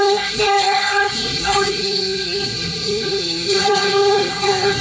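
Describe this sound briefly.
CNC router spindle whining at a steady high pitch while its bit engraves grooves into a board, with rough cutting noise that swells and fades as the bit moves.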